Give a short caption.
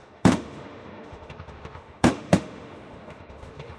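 Aerial firework shells bursting.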